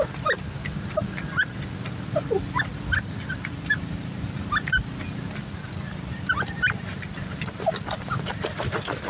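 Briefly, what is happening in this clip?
Grey francolin foraging, giving faint, scattered short soft notes over a quiet field background.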